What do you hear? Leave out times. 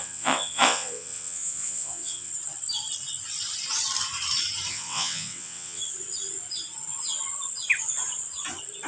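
Birds chirping in short repeated notes over a steady high insect drone, with scattered short rustling tears as a goat crops grass and clover.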